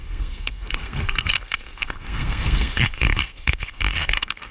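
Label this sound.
parachute fabric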